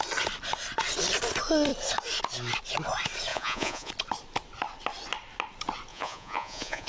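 A steady run of sharp clicks, about three a second.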